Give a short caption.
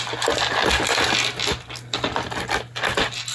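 Handling a jumble of costume jewelry: wrapping crinkling and rustling, with irregular clicks and scrapes as beaded necklaces are untangled.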